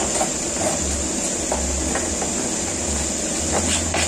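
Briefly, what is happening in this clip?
Plastic food container being handled and its lid worked open over a stone mortar.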